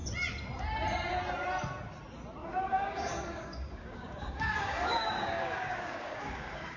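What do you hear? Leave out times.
Volleyball rally in a large gym: sharp slaps of the ball being served, set and hit at intervals, among the shouts and calls of players and spectators.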